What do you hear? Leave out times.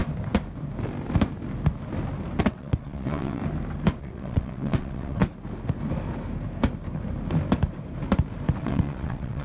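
Aerial fireworks shells bursting in an irregular run of sharp bangs, at times several in quick succession, over a continuous low background rumble.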